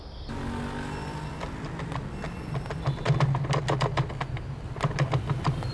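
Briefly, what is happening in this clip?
Night insects chirping in a steady pulsing trill, with a few sharp clicks.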